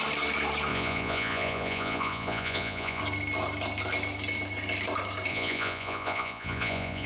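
Bar spoon stirring ice cubes in a cut-glass mixing glass: a quick, continuous run of small glassy clinks and rattles as the cocktail is stirred to chill it.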